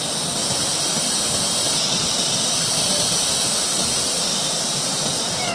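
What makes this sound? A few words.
hiss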